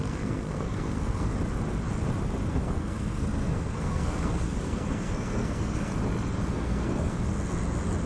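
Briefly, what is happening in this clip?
Honda Click 125i scooter riding in city traffic: steady wind rush on the camera microphone over the hum of the scooter's engine and the surrounding traffic.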